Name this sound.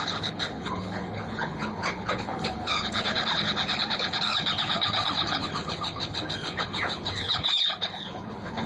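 parrot chicks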